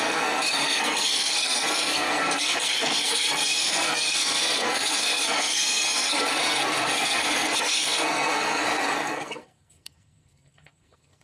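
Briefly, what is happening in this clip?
Wood lathe spinning a wooden blank while a round-nose chisel ground from an old planer blade cuts into it: a loud, steady scraping hiss over the machine's hum.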